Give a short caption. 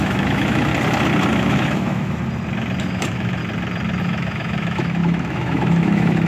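Yanmar EF393T compact tractor's diesel engine running under load while its rear-mounted rotary tiller churns grass and soil.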